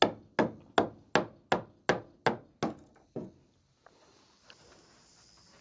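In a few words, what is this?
hammer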